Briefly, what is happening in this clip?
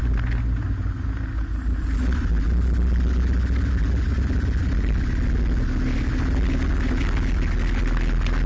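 Motorcycle engine running steadily under way, with wind and road noise.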